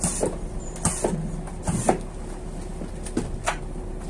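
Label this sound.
oil extractor pump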